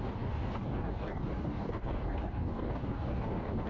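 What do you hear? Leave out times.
Steady wind rushing over the microphone of a camera carried on a racing bicycle at speed.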